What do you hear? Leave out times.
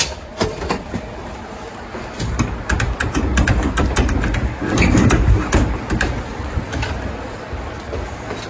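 Heard from inside a tram: two sharp knocks and some scattered clunks.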